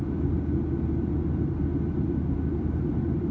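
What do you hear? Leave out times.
Steady cabin drone inside a Boeing 737-800 in flight: an even low rumble with a faint steady high tone above it, unchanging throughout.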